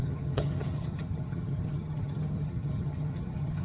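Soft dabbing and rubbing of a foam ink blending tool on the edges of a paper-covered acrylic block, with a few light taps in the first second or so, over a steady low hum.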